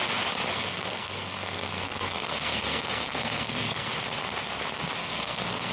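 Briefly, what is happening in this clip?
Heavy rain hitting an umbrella just above the microphone: a dense, steady patter of close drop hits.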